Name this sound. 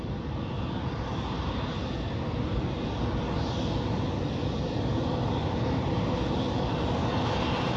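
jet engine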